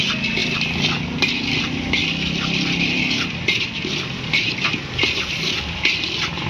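Metal scraper stirring black chickpeas through hot sand in a large metal wok as they dry-roast: a steady gritty hiss of shifting sand, with frequent quick scrapes and clicks of metal on the wok. A low hum runs underneath for about the first half.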